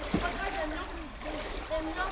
swimming_pool. water, people talking, kids, people swimming, birds